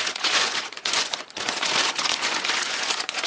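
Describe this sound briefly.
Clear plastic wrap crinkling and crackling as it is handled and pulled off a car stereo head unit.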